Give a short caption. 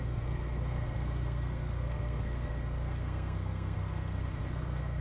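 Cessna T210 Turbo Centurion's turbocharged six-cylinder engine and propeller running at low taxi power, a steady low drone heard inside the cabin.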